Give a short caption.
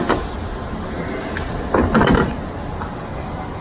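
Scattered clicks and knocks of hard plastic roof-rail covers and fasteners being handled and set down on a car roof.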